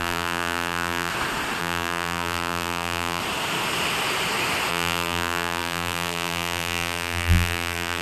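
Steady rushing hiss of water, with a brief low double thump near the end.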